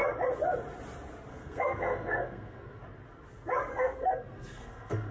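A dog barking in three short bouts of several quick barks each, about a second and a half apart, with a single knock near the end.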